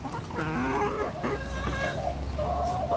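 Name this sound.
chicken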